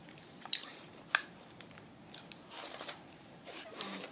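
Someone biting and chewing a dry, crisp chocolate churro snack: a few sharp crunches with softer crackling and rustling between them.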